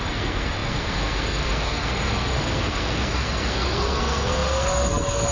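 Avanti V3 RC jet's electric ducted fan running, a steady rush with a low rumble of airflow. About three and a half seconds in, the fan's whine rises in pitch as it spools up, then holds steady.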